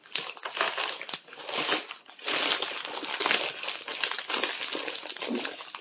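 Plastic bird-feed bags being handled and crinkling in irregular rustling spurts, with brief pauses.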